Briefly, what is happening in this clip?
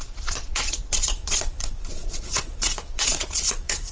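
Deck of tarot cards being shuffled overhand by hand.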